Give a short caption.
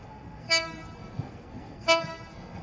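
Hyundai Rotem DMU's horn sounding as the train approaches.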